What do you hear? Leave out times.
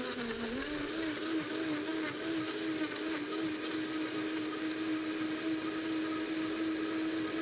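Vitamix blender motor running, blending whole tomatoes and herbs into a smoothie. It starts suddenly.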